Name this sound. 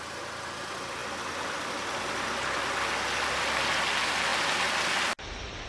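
drone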